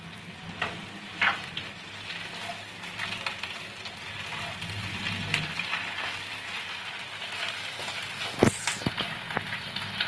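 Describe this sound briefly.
Sliced onions and spice paste frying in oil in a non-stick kadai, sizzling steadily, while a slotted spatula stirs and scrapes them with scattered clicks.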